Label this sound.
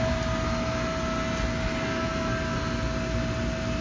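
machine hum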